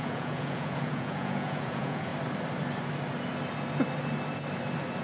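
A steady low hum over a constant background noise, with one faint click about three and a half seconds in.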